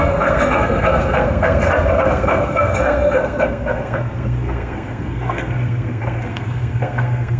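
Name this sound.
model locomotive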